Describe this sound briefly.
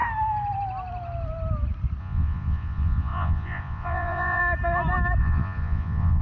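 Wind rumbling on the microphone.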